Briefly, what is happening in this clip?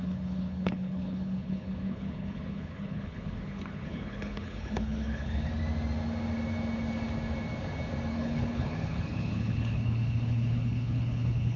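Jet airliner engines spooling up.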